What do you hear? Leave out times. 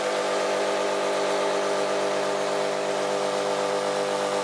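Maktec chop saw's universal motor, its armature shorted on several poles, running on full mains power and burning out.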